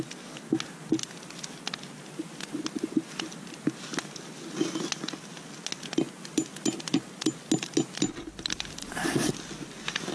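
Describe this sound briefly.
Knife blade cutting and splitting frozen Siberian cedar wood.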